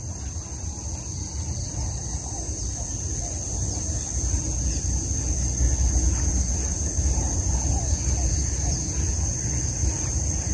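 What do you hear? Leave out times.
Steady high-pitched trilling of insects, over a low rumble of wind on the microphone.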